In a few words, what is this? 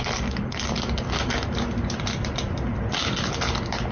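plastic bag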